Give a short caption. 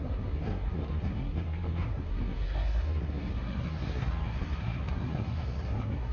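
Steady, loud wind buffeting on the microphone over the low rumble of a moving vehicle, with a faint steady whine.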